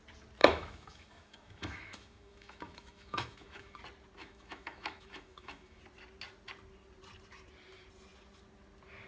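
Wooden board knocking against a Kreg K4 pocket-hole jig while the jig's plastic body and clamp click as the board is positioned and clamped. One sharp knock comes about half a second in, followed by a scattered run of lighter clicks and taps.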